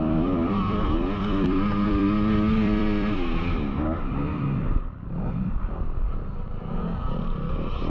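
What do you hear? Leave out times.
Dirt bike engine heard from on the bike, revving hard with its pitch climbing through the gears and dropping at each shift.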